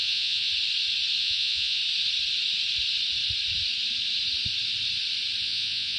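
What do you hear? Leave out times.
A chorus of cicadas.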